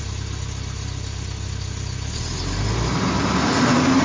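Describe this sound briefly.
Volvo 240's B230F 2.3-litre four-cylinder engine idling just after a cold start.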